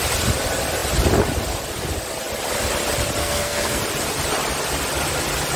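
Wind noise on the microphone: a steady rush with choppy low buffeting. A steady low hum joins about three and a half seconds in.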